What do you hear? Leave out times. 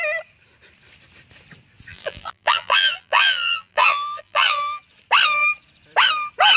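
A man imitating a dog with his voice.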